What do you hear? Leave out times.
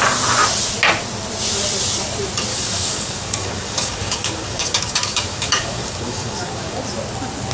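Food sizzling in a hot pan while a metal utensil stirs and scrapes against it.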